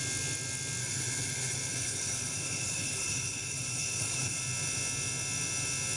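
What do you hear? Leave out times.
Small ultrasonic bath and its water-circulation pump running.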